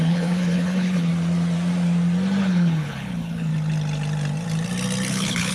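Ferrari 458 Italia's V8 engine idling steadily, with a brief rise in revs about two seconds in that drops back to idle.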